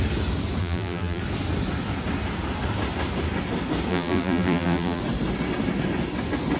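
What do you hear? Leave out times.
Freight train tank cars and a covered hopper rolling past: a steady rumble of steel wheels on rail, with wheels clicking over the rail joints.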